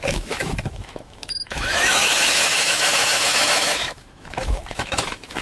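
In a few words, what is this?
ice auger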